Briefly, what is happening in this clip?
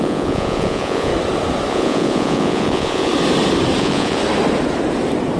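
Ocean surf breaking and washing up the beach, a steady rushing noise with wind buffeting the microphone.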